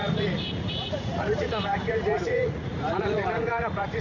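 A man speaking Telugu in a loud, continuous address, with a steady hum of street traffic underneath.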